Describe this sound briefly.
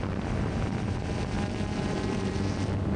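DJI Phantom 2 quadcopter's propellers and brushless motors buzzing loudly in flight, heard from the camera mounted on the drone itself, a steady hum mixed with rushing air over the microphone.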